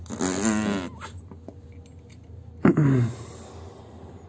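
A man's wordless groan of dismay, drawn out with a wavering pitch, followed about three seconds in by a short sigh that starts suddenly and falls in pitch.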